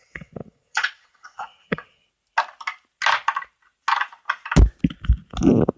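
Scattered clicks and rustles of things being handled and the camera being moved, then a few heavy thumps near the end.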